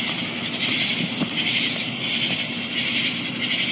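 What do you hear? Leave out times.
Crickets chirping in a steady, evenly pulsing chorus, with a faint low hum underneath.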